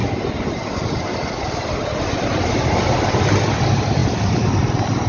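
Steady engine rumble and road noise from riding in traffic close behind a motorcycle and a van, growing a little louder about halfway through.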